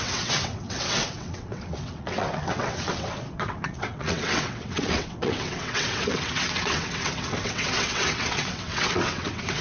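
Thin plastic bags crinkling and rustling as they are handled: a plastic shopping bag being bunched up, then a plastic courier bag being opened. Irregular rustles, with a couple of sharper snaps in the second half.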